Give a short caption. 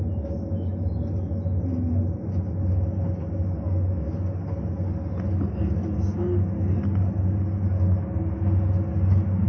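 Steady low hum and rumble inside a Cologne Rhine cable car gondola as it travels along its cable, with a thin steady whine over it.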